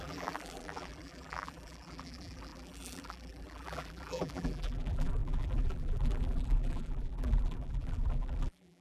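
A van pulls up on a snowy road with its engine running. From about halfway in, a loud, deep rumble of the engine and road is heard from inside the moving cabin, and it cuts off suddenly near the end.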